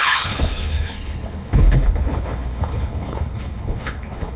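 A dull thump about two seconds in, with low rumbling and faint knocks, as a person throws himself back into a gaming chair.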